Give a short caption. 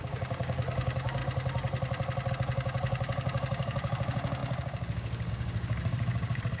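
Old farm tractor engines running steadily under load while pulling plows through stubble, with an even pulsing beat. The engine sound changes abruptly several times as one tractor gives way to another.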